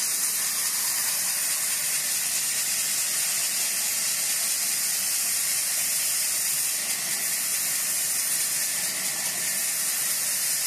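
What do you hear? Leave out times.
Sawmill band saw running steadily with a constant high hiss while a log is pushed through its blade.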